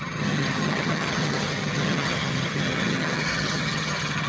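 A Murray go-kart buggy's 301cc engine, fitted with a stage 1 performance air filter, running as the buggy drives on snow, the sound swelling and easing several times as the throttle is worked.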